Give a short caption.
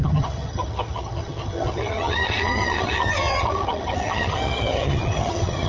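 Several gamecocks crowing in turn, with some clucking between the crows.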